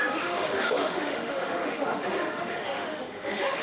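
Background chatter of many voices in a busy restaurant, with a short laugh at the start.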